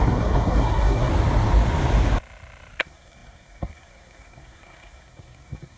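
Road and wind noise from inside a moving car, a heavy low rumble that cuts off suddenly about two seconds in. After that, quiet room tone with a few faint clicks.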